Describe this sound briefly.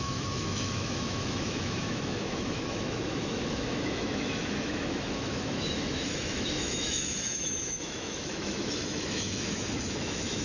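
Double-stack container cars of a freight train rolling past at close range: a steady rumble and rattle of steel wheels on the rails.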